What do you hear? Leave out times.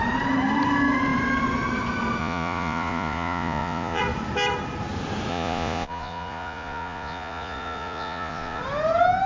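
Fire apparatus sirens on an emergency response.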